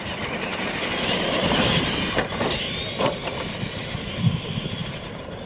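Electric R/C monster trucks racing on dirt, their motors whining and rising and falling in pitch as they accelerate and slow through the turns, with a few short knocks partway through.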